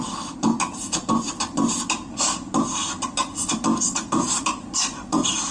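Human beatboxing into cupped hands: a rhythm of deep kick-drum sounds with hissed snare and hi-hat sounds between them.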